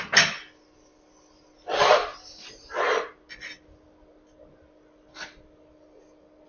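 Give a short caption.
Handling noise in a pause between TIG welding passes: a few short knocks and rustles.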